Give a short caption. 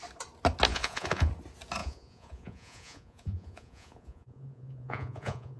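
Plastic clicks and knocks as a Honeywell tower space heater's base is handled and its bottom pin fitted.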